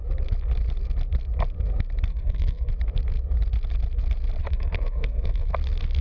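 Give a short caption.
Steady low wind rumble on the microphone of a camera riding on a moving bicycle, over tyre and road noise, with a few light clicks.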